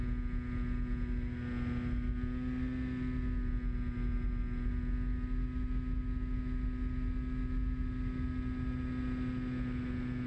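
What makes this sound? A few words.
model airplane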